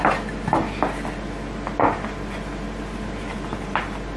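Sharp knocks of a rolling pin against a wooden table as bread dough is rolled flat, about six at irregular intervals, the loudest about one and a half seconds in.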